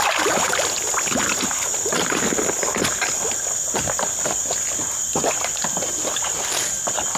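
A steady high-pitched drone of insects in swamp forest, with scattered light footsteps and knocks of a person walking along a fallen log over water, and a short rustle at the start.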